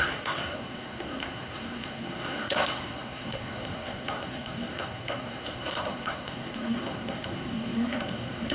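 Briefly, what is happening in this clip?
Lock pick and tension wrench working in the keyway of a Rav Bariach pin-tumbler padlock, a Mul-T-Lock clone: faint metallic clicks and ticks at irregular intervals, some in quick little clusters, as the pins are picked one at a time.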